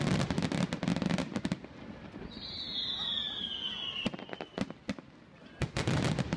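Aerial fireworks: a rapid volley of shell bursts and crackling reports with a low rumble, then a high whistle falling slowly in pitch for about two seconds, then another volley of bursts near the end.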